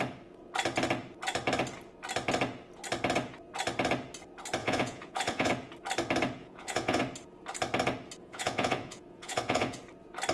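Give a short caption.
Homemade battery spot welder firing over and over as thin nickel strip is welded onto lithium-ion cells.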